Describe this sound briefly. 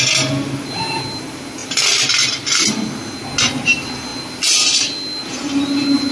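CNC wire bending machine at work, bending steel wire into a rectangular basket frame: a run of sharp, irregular metallic clanks and clinks, with a few short motor hums between them.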